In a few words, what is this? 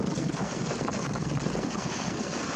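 waterfall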